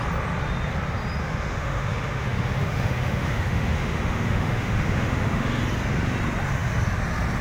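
Steady road traffic noise from buses, cars and motorbikes, light and even, with a continuous low rumble.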